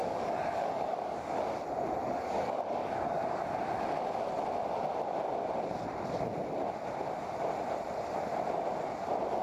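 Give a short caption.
Motorcycle riding at road speed: a steady wind rush on the microphone with the bike's engine and road noise beneath it.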